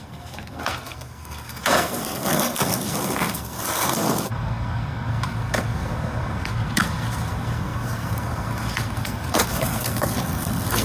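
Skateboard on concrete: wheels rolling with a steady low rumble and several sharp clacks of the board popping, hitting a metal rail and landing. The loudest clacks come about two seconds in and about nine and a half seconds in.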